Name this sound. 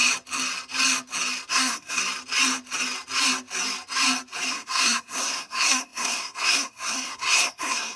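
saw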